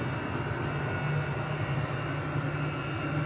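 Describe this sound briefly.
Diesel air heater running hard: a steady rushing noise of its blower and burner with a thin, steady whine.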